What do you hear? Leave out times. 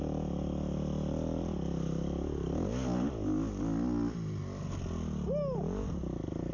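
2012 KTM XCF 250F's freshly rebuilt single-cylinder four-stroke engine revving as the dirt bike is ridden, its pitch rising and falling with the throttle and gear changes.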